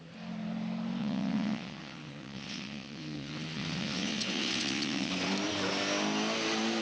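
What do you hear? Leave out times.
Opel rally cars at speed on a rally stage, their engines revving hard, the pitch climbing and dropping again and again through gear changes and lifts for corners.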